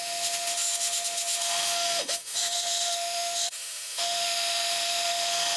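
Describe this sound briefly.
Electric toothbrush scrubbing a small watch movement bridge with paste on a glass plate: a steady motor whine under a rough rubbing hiss.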